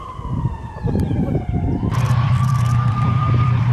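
A tank's engine running with a high-pitched whine. The whine slides slowly down, then after a break comes back higher and holds nearly steady over a low, even engine hum.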